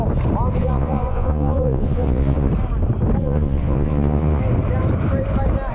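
Wind rushing over a helmet-mounted camera's microphone as a BMX bike races down the track at speed, with a race announcer's voice coming over the PA behind it.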